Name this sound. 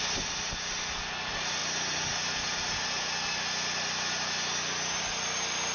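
magnetic drill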